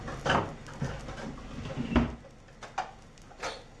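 Bowls knocking and clinking as they are taken out of a kitchen cabinet: several separate short knocks, the loudest about two seconds in.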